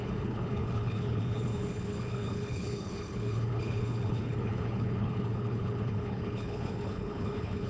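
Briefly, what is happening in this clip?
Vertical bandsaw running steadily, its blade cutting into plywood as an interior notch is worked out with a series of short cuts.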